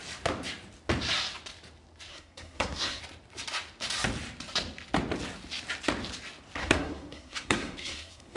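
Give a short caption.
Swords striking shields in sword-and-shield sparring: irregular thunks and slams, often in quick flurries of two or three blows.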